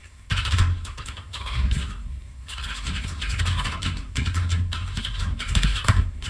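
Typing on a computer keyboard: a run of quick key clicks starting about half a second in, with a brief pause near the middle.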